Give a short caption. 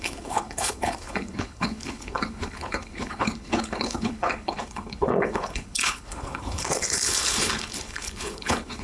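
Close-miked eating of a flaky, cream-filled croissant: crackling pastry crunch and chewing, with many small mouth clicks.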